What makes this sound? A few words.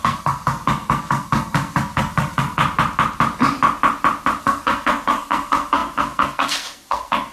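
mallet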